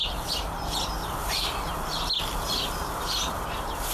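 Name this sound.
birds, garden hose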